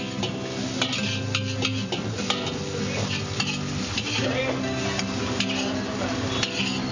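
Noodles sizzling in a hot wok while a long metal spatula scrapes and knocks against the pan as they are stirred and tossed.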